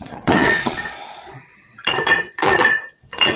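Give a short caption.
Dishes and utensils clinking and clattering as they are handled.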